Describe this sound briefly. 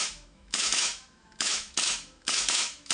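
KJ Works KP-19 gas blowback airsoft pistol firing about a dozen sharp shots, mostly as quick double taps, each pop with a short hiss as it fades.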